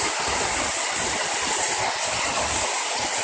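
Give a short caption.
Heavy rain pouring onto wet brick paving, a steady hiss of countless drops.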